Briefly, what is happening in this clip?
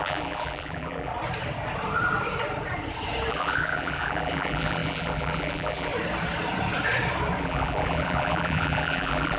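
Street ambience: steady road-traffic noise with faint voices in the background.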